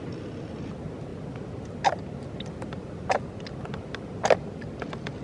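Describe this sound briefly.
A steady low rumble under scattered taps and scrapes of bread being cut and handled on a steel plate.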